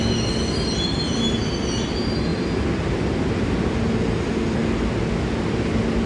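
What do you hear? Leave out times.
R68 subway train rolling past along the station track, with a steady hum under the rumble of the wheels.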